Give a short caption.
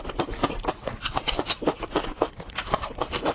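Close-miked slurping and chewing of spicy enoki mushrooms in chili oil: wet smacking and many quick clicks of the mouth, with no speech.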